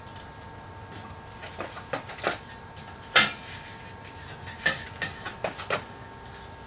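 Copper tubing being bent and wound into a coil around a propane tank, giving a series of irregular light clicks and knocks as the tube bumps against the tank. The loudest knock comes about three seconds in.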